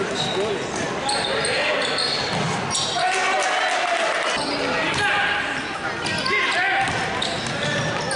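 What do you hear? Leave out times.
Indoor basketball game: spectators' voices and shouts mixed with basketballs bouncing on a hardwood court, echoing around a gymnasium.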